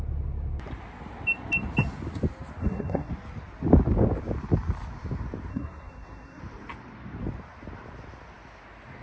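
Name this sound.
car tailgate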